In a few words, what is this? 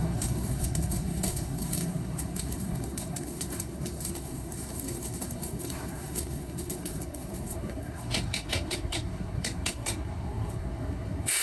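angle grinder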